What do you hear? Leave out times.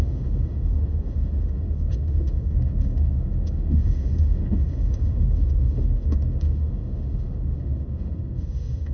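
Steady low road rumble of a moving vehicle.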